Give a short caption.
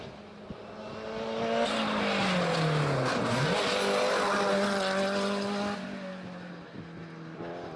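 Hill-climb race car engine working hard through the gears, its pitch climbing and dropping as it passes and brakes for a bend.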